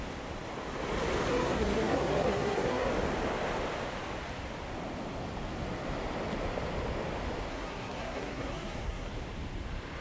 大鳥村, Dawu Township - sound of the waves
Sound of the waves, In the beach, The weather is very hot
Zoom H2n MS +XY
Dawu Township, Taitung County, Taiwan